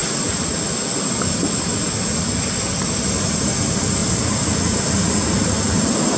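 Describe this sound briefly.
Insects in the surrounding trees chirring with a steady high-pitched drone.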